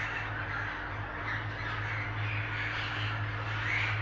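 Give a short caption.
Budgerigars chattering and squawking without pause, many calls overlapping, over a steady low hum.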